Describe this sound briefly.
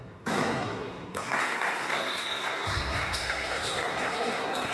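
Crowd in a school gymnasium cheering and shouting after a free throw.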